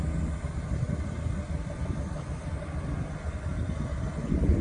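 Ford F-450 rollback tow truck's engine running steadily while the hydraulic bed is worked to slide a heavy car rearward for offloading. It gets louder near the end.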